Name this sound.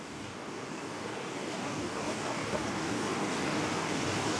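waterfall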